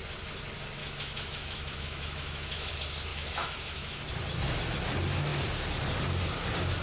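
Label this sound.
pickup engine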